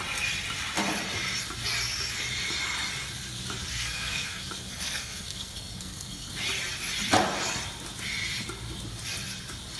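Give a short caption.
Milking-parlour vacuum milking units hissing steadily as teat cups are attached to the cows' teats, with a few sharp knocks of the clusters and steel fittings.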